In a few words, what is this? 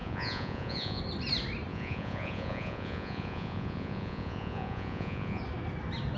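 bird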